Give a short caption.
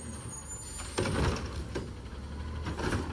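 Autocar ACX Heil front-loader garbage truck with a Curotto-Can arm working carts. The diesel engine revs up and falls back in several swells, the rise in engine speed that drives the hydraulics for the arm. A few short sharp hisses and knocks stand out.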